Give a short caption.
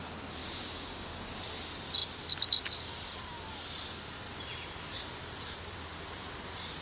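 Young tabby kittens mewing several times, each a short, thin, high-pitched mew that falls in pitch.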